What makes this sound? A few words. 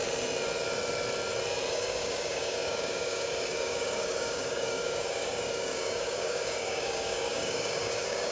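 grapple saw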